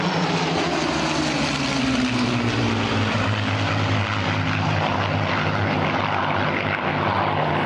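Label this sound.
propeller aircraft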